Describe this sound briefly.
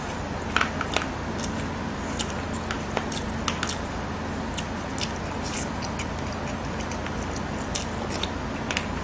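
Close-up eating sounds: chewing, with a spoon giving scattered clicks and scrapes against a stone pot, over a steady low hum.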